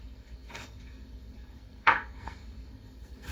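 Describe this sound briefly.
Kitchen knife cutting bell pepper on a wooden cutting board: a few separate sharp knocks of the blade hitting the board.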